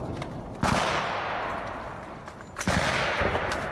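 Two loud gunshots about two seconds apart, each trailing off in a long echo.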